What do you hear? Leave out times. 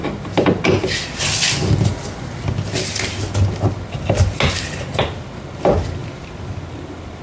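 Screwdriver backing out a screw under the bottom edge of an Audi A4 (B6/B7) plastic door panel.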